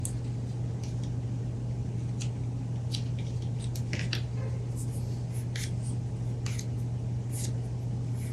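Scattered faint plastic clicks and ticks from handling a 3D printing pen while PLA filament is fed into it, over a steady low hum.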